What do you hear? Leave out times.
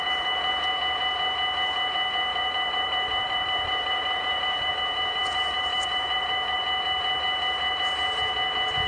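The two bells of a Dutch automatic level crossing ringing steadily with a fast, even ding while the barriers come down, warning that a train is approaching.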